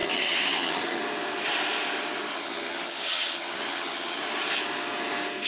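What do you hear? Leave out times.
Pressure washer running: a steady machine hum under the hiss of the water jet.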